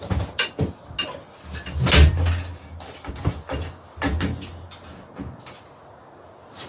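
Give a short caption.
Rear bicycle wheel being worked loose and pulled out of the frame: scattered clicks and rattles of metal parts.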